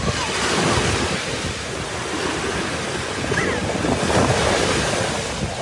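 Small Gulf of Mexico waves breaking and washing up onto a sandy beach, swelling louder about a second in and again a little past the middle, with wind buffeting the microphone.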